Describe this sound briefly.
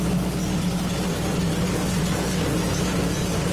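Small-block Chevrolet 434 cubic-inch V8 running at a steady speed on an engine dyno, one even low drone with no revving up or down.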